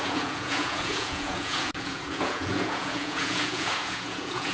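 Water poured from a jug over a long-haired dog during a bath, splashing repeatedly onto its coat and the tiled floor.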